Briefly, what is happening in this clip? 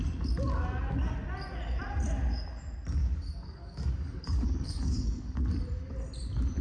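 Basketball bouncing on a hardwood court, with players running and calling out to each other, echoing in a large hall.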